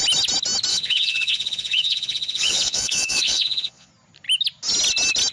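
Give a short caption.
Ashy tailorbird (prenjak kepala merah) lure recording: loud, rapid repeated high calls in bursts over a steady high-pitched buzz, broken several times by abrupt short drop-outs.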